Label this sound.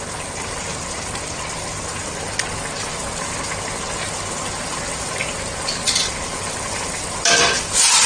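pot stirring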